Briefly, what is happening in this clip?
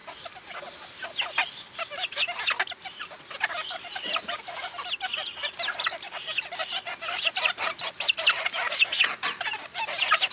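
A flock of hens clucking continuously while feeding in a tight group, many short overlapping calls, with frequent quick taps of beaks pecking at the ground and at a piece of steak.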